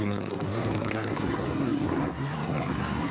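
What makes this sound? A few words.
motorcycles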